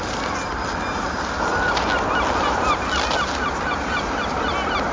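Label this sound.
bird flock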